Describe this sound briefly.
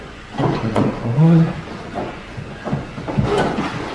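Trunk cover panel being handled and fitted into a car's hatch, with short knocks and scraping clicks as it is pushed into place, amid low muttered speech.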